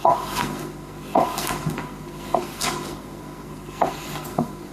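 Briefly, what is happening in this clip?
A kitchen knife cutting a slab of white chocolate on a wooden cutting board.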